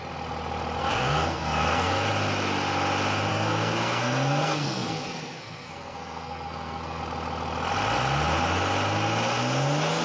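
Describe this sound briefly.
Stock 24-valve VP44 Cummins 5.9 L inline-six turbodiesel, heard at the tailpipe through a parts-store muffler with a turndown.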